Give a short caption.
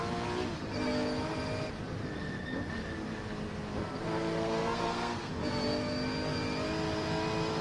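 Porsche 911 rally car's flat-six engine heard from inside the cabin, pulling hard up through the revs again and again. Each rising climb in pitch breaks off at a gearchange or lift and drops back before climbing again.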